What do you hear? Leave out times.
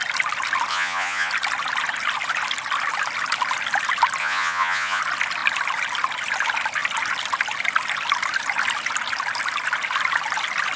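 Gentle stream running with a steady trickling babble.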